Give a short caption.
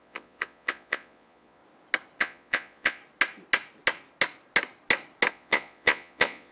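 Hammer blows on wood: four quick strikes, a short pause.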